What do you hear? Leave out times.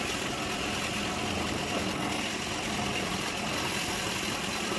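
Bandsaw cutting a curved line through a thick hardwood slab, a steady, unbroken running noise from the motor and blade.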